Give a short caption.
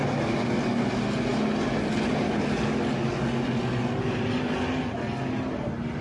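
A field of IMCA Stock Cars' V8 engines racing around a dirt oval, many engines overlapping with pitch rising and falling as they throttle through the turns.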